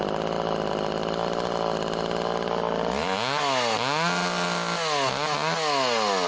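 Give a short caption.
A small two-stroke Dolmar 101 Hobby top-handle chainsaw (about 32–33 cc) running just after a restart.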